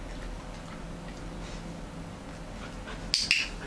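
A dog-training clicker clicks twice in quick succession, a sharp click-clack about a fifth of a second apart, near the end.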